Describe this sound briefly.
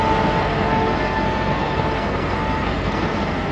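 A GMU-15 diesel-electric locomotive runs close by during shunting, with a steady engine and rail rumble.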